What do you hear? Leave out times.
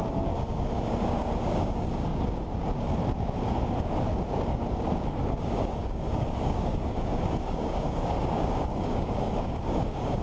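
Heavy wind rush on the microphone at riding speed, with a Suzuki GSX-S750's inline-four engine faintly heard under it, its pitch slowly rising and falling as the bike runs through the curves.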